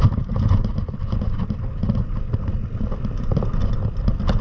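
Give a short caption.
Steady wind rumble buffeting the microphone while moving fast downhill, with a constant hiss above it.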